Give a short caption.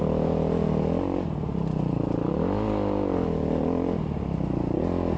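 Enduro dirt bike engine running under load, its pitch rising and falling again and again as the throttle is opened and closed.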